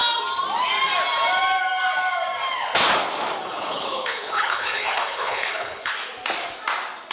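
Spectators shouting, then a wrestler's body slamming down onto the ring mat with one loud thud about three seconds in. A few smaller knocks and crowd noise follow.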